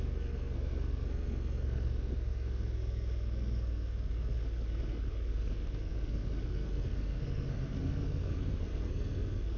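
Honda Transalp motorcycle being ridden: a steady, low rumble of engine and road noise heard from on the bike.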